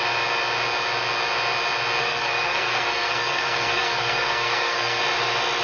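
Wood lathe spinning a bowl on a vacuum chuck at about 710 RPM, with the vacuum pump running under full suction: a steady machine whir with a low hum that pulses about twice a second.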